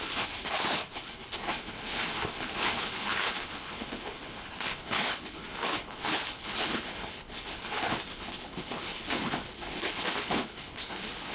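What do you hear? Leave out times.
Bubble wrap and plastic packing rustling and crinkling in irregular bursts as it is handled and pulled away from a packed clock.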